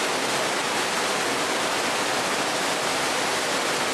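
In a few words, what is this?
ship wake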